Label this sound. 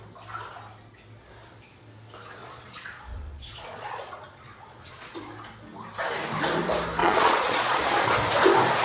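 bathtub splashing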